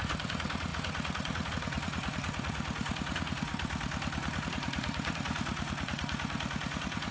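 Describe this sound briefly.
Single-cylinder diesel engine of a two-wheel walking tractor chugging steadily while it works its cage wheels through a muddy rice paddy.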